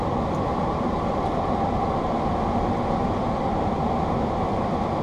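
Steady flight-deck noise of a Boeing 737-800 descending on approach: an even rush of airflow over the cockpit with the hum of its CFM56-7B engines, unchanging throughout.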